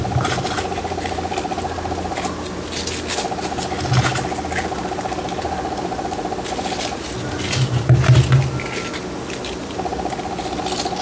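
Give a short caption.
Hands squishing and stretching glitter slime and handling a plastic syringe on a tabletop.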